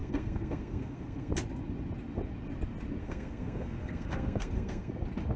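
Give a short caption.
Loco-hauled train on the move behind a class 37 diesel locomotive, its English Electric V12 engine running under a steady rail rumble. The wheels click and clatter over rail joints and points.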